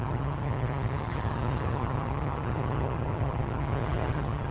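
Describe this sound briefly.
Car driving in city traffic.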